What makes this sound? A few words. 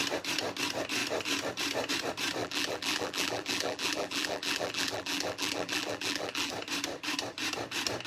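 food chopper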